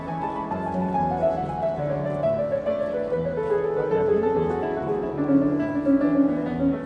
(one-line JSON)
{"title": "Antwerpen, Belgique - The Meir street ambiance, piano player", "date": "2018-08-04 13:00:00", "description": "Into the commercial street called Meir, on a colorful saturday afternoon, people walking quietly. A piano player, called Toby Jacobs. He's speaking to people while playing !", "latitude": "51.22", "longitude": "4.41", "altitude": "10", "timezone": "GMT+1"}